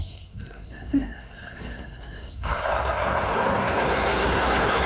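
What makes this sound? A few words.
frying oil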